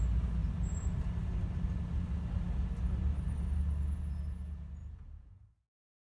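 Scania DC9 9-litre inline-six diesel of a Scania N94UD bus running under way, heard from inside the bus as a loud rumble, mostly low, with the noise of its leaking turbo. The sound fades out over the last second or so and stops.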